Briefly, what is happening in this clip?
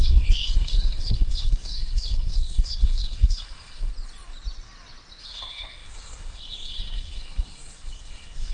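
Outdoor birdsong from several birds chirping and calling.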